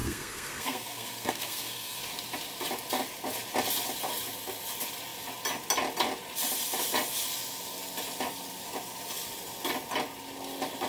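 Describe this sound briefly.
Zucchini, tomato and onion sizzling in a stainless steel skillet, with a few sharp clicks.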